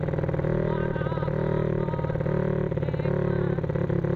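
Small engine of a motorized bicycle ('sleep engine') running under way with a loud open exhaust, its fast, even firing beat holding steady with slight rises and dips in throttle.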